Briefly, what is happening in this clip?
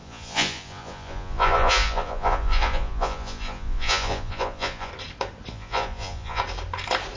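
Plastic air filter housing being handled and seated over a carburettor: a run of irregular knocks, clicks and scrapes.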